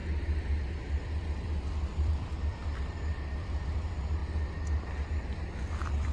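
Steady low rumble of outdoor background noise, with a faint steady high tone above it.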